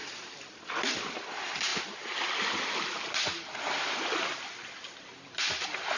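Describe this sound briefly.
A long wooden pole smacking the surface of a muddy creek, seven sharp slaps at uneven intervals, each throwing up a short hiss of splashing spray.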